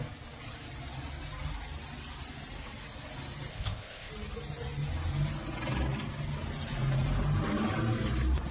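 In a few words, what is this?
file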